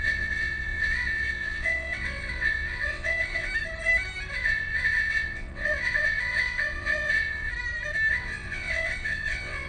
Yangpu Park, Shanghai - Pull the erhu
An old man, Pull the erhu, Binaural recording, Zoom H6+ Soundman OKM II